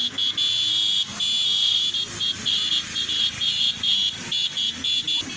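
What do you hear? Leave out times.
Motorcycles running in a street, with a repeated high-pitched beeping in short pulses.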